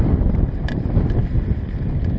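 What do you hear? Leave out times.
Mountain bike riding over bumpy grass: a rough rumbling and jolting noise with wind on the microphone, broken by many sharp rattling clicks from the bike.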